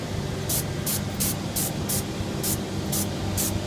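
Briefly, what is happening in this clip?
Paint spray gun hissing in bursts as the trigger is pulled.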